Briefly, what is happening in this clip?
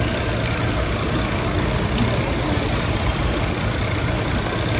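Steady low rumble of wind on the microphone and tyres on wet pavement while riding a bicycle along rain-soaked streets.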